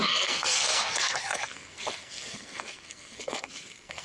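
A nickel-plated Smith & Wesson Model 59 pistol being drawn from a leather holster: about a second and a half of leather rubbing and scraping with a few light clicks, then quieter handling.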